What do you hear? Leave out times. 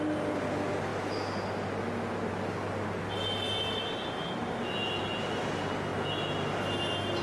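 Steady room noise of a lecture hall: an even hum and hiss with a low droning tone underneath, no speech.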